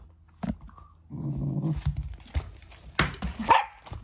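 Black Shiba Inu growling low over a contested item while it and a black Labrador tussle, a playful possessive growl rather than real anger. The growl starts after about a second, followed by a scuffle of sharp knocks and clicks.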